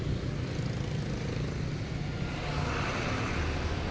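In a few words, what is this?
road traffic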